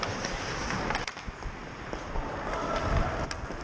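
Ice hockey skate blades scraping and carving on the ice, with several sharp clicks of sticks striking the puck and the ice.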